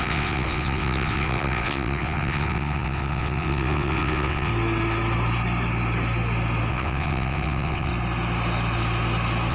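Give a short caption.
JCB 3DX backhoe loader's diesel engine running steadily under load as the backhoe digs soil and swings a loaded bucket, with a few brief knocks from the arm and bucket.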